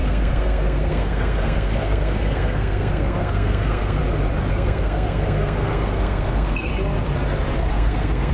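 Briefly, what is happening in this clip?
Busy airport terminal ambience heard while walking: a steady low rumble under background voices and chatter of people around.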